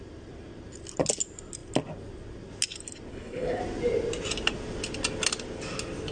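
Metal clinks and clicks of rear drum-brake hardware being handled: brake shoes, return springs and adjuster parts knocking against the steel backing plate. A few sharp clinks come between about one and two and a half seconds in, then lighter scattered taps.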